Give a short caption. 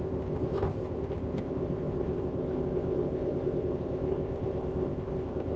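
Bobcat 337 mini excavator's diesel engine and hydraulics running steadily under working load as the bucket digs and dumps backfill, heard from the operator's seat, with a constant hum and a few light knocks.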